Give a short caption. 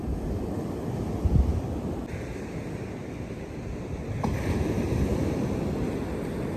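Ocean surf breaking on the beach, swelling louder a few times as waves come in, with wind buffeting the microphone.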